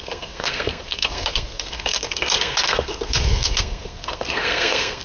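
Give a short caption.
Plastic reflector sheet of an LED TV backlight clicking and crackling as hands press it down over the LED lenses: an irregular run of light taps and clicks, with a few soft thumps on the panel.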